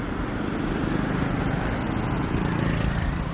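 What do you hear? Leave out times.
Street traffic noise.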